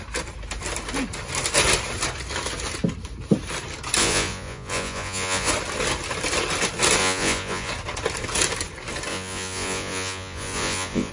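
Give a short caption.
Sheets of packing paper rustling and crinkling in irregular bursts as porcelain saucers and plates are unwrapped by hand.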